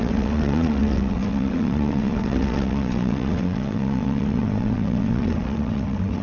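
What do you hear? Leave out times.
Can-Am Maverick X3 side-by-side's turbocharged three-cylinder engine running while the machine is driven along the trail.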